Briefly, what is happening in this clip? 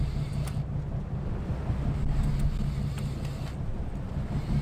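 Boat engine running steadily with the boat under way, with wind buffeting the microphone.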